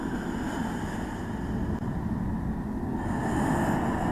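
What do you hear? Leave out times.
Ambient sound-track drone.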